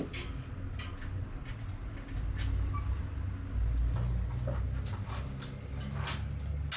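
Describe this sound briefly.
Workshop handling noises: scattered knocks and clatters of tools and bike parts.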